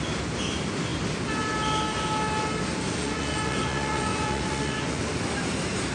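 Freight train of tank wagons rolling past with a steady, heavy rumble from wheels on rails. About a second in, a train horn sounds twice: a shorter blast, then a longer one.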